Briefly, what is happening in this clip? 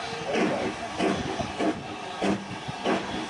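Exhaust beats of the LMS Black 5 two-cylinder 4-6-0 steam locomotive 45379 as it pulls away with a train.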